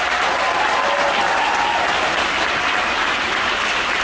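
Large audience applauding steadily in a gymnasium, with a few cheers rising above the clapping in the first couple of seconds.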